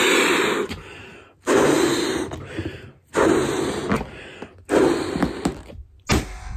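A balloon being blown up by mouth in four long breaths, each a rush of air that fades away. Then it bursts with a sharp pop about six seconds in, the loudest sound.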